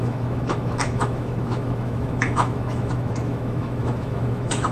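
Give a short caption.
Close-miked chewing of a mouthful of Italian beef sandwich.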